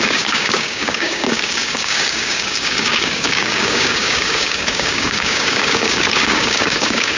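Electric mountain bike going over rough, stony trail: tyres crunching on loose rock and gravel, with scattered sharp clicks and rattles from the bike.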